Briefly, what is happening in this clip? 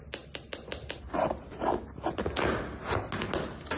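Close-up handling sounds of Nike soft-ground football boots.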